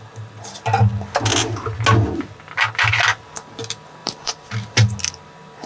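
Irregular clicks and light knocks of tools and small objects being handled on a workbench, in several quick clusters starting about half a second in.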